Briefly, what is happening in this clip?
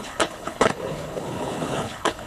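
Skateboard wheels rolling on concrete, broken by sharp clacks of the board.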